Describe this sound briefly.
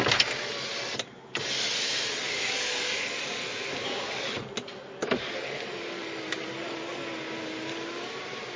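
Electric window motor of a Lada Vesta driving the door glass, held on the switch since the windows have no one-touch function. It runs in stretches with short pauses and clicks between them.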